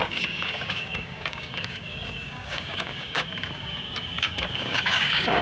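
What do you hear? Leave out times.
Light clicks and knocks from an old laptop and the camera being handled.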